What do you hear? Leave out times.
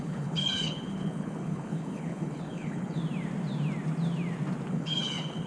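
Wild songbirds calling.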